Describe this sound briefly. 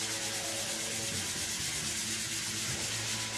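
Dried drywall joint compound being sanded on a wall.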